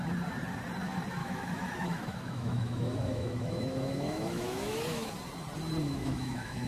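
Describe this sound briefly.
Revving 'vroom' engine sounds for toy race cars, rising and falling in pitch several times.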